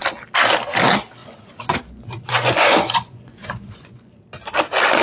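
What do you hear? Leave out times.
Cardboard hobby box of Topps Pro Debut baseball cards being opened and its foil card packs handled, in irregular bursts of crinkling and rustling.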